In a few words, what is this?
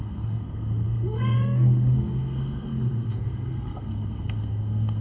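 cat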